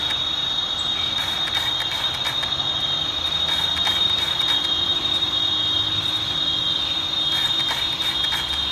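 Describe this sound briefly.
Steady high-pitched insect chorus at dusk, one unbroken shrill tone over a low background rumble.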